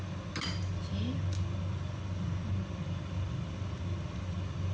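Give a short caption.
A steady low hum with scattered sharp clicks and knocks of a frying pan and utensils being handled on a gas stove.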